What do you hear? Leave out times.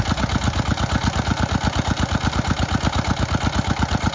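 Small single-cylinder stationary diesel engine running steadily with an even, rapid chug, belt-driving a water pump.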